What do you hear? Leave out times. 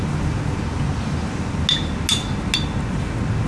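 A metal spoon clinks against a glass bowl and the necks of sauce bottles.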